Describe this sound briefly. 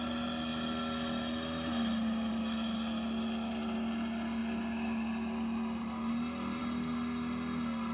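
Walk-behind double-drum roller's small engine running steadily under load as it compacts bare soil, a strong, even hum whose pitch shifts slightly a few times.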